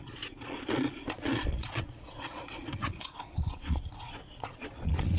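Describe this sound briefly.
Freezer frost being chewed: irregular crisp crunches in quick succession.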